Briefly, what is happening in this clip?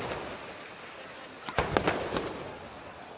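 Aerial firework shells bursting.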